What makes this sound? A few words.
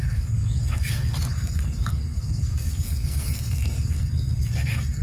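bird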